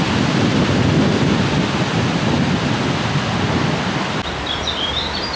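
Outdoor wind noise: leaves rustling and wind buffeting the microphone as a steady, gusty hiss. About four seconds in, the noise eases a little, and a small songbird sings a quick run of high chirps.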